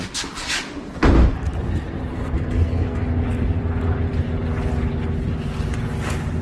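A car door slams about a second in, then a car engine runs steadily.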